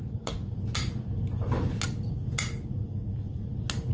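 Civivi flipper folding knife being flipped open and shut by hand: six sharp metallic clicks, coming in rough pairs, as the blade snaps out against its stop and drops back closed past the detent.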